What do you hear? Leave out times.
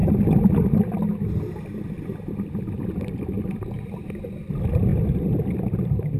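Muffled underwater rumble and bubbling of scuba divers' exhaled regulator bubbles, heard through a GoPro's waterproof housing.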